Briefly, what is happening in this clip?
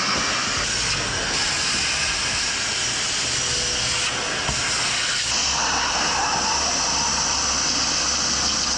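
Steady, loud rushing hiss from a machine.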